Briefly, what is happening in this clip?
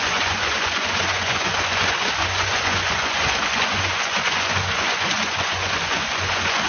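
Steady heavy rain falling, an even dense hiss, with an uneven low rumble underneath.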